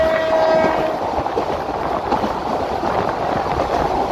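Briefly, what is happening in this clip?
A train running on the line, a steady noisy rumble and clatter.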